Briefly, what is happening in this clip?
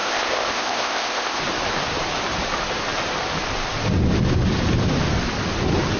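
Thunderstorm with steady rain.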